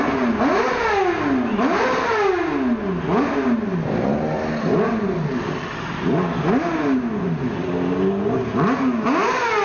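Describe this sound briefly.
Motorcycle engines revving and accelerating as several bikes ride past.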